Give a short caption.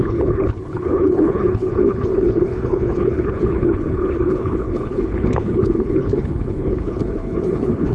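Muffled water sloshing and gurgling close to the microphone of a camera floating at the waterline.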